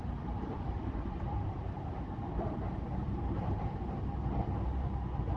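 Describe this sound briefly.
Running sound inside a JR East E233 series 3000 electric multiple unit under way: the steady rumble of wheels on rail with a steady electric whine from the train's drive.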